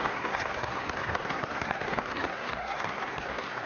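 Studio audience applauding steadily, a dense patter of many hands clapping.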